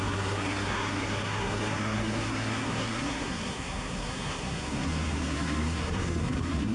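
Low steady engine hum that shifts in pitch a little past halfway and gets louder near the end, over a steady hiss.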